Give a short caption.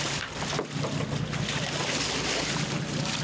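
Boat's engine running steadily while trolling, with wind buffeting the microphone and water churning alongside the hull.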